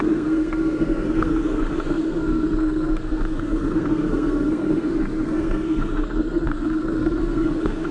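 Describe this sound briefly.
Electric bike riding along a road: a steady rumble with a constant hum and scattered light rattles.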